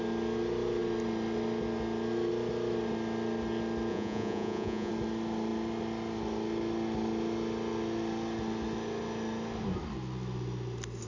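McLaren MP4-12C Can-Am Edition's twin-turbo V8 held at a steady raised rev for about ten seconds for a static noise test, then dropping back to idle near the end. It is a fairly quiet note for a race car, and it passed the test. A few light clicks come just before the end.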